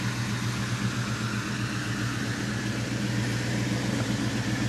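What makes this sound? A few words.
car exhaust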